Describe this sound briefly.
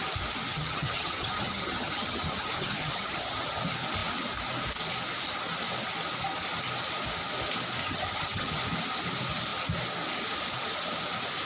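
A steady hiss throughout, with soft scattered clicks of fingers mixing rice on a steel plate and chewing.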